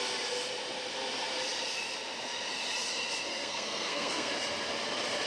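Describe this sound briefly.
E217-series electric train pulling out and picking up speed: several whining motor tones rise in pitch over steady wheel-on-rail rumble, with scattered clicks from the wheels.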